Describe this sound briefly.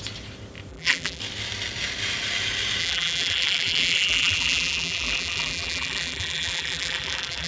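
Sharp Excel Blades craft knife cutting through foam board along traced lines: a soft, continuous scratchy hiss that swells and fades with each stroke.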